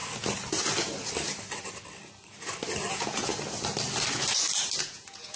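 Hands rustling and handling a phone box's cardboard insert and packed accessories as they are lifted out, irregular scraping and crinkling with small knocks; the loudest crinkle comes about three-quarters of the way through.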